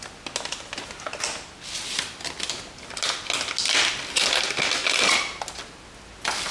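Hands handling small parts and plastic packaging on a metal workbench: a run of light clicks and rustles, busiest about three and a half to five and a half seconds in, then quieter.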